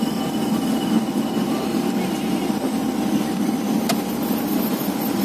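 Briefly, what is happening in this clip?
Car engine running and tyres rolling, heard from inside the cabin while driving slowly on a rough road. The engine note rises and falls gently, with a few short knocks along the way.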